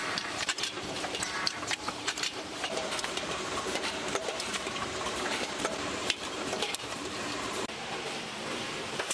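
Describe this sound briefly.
Can-making factory machinery running: a dense mechanical clatter full of quick clicks, with a steady hum in some stretches. The machine sound changes abruptly several times as the production line moves from sheet printing to can handling and conveying.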